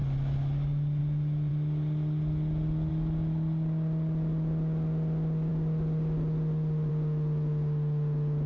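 Outboard motor driving a small aluminium boat at speed, a loud, steady drone that cuts in suddenly right at the start.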